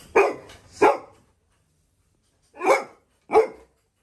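Labrador retriever barking loudly: five sharp barks, a pair in the first second or so, then three more spaced well apart near the end.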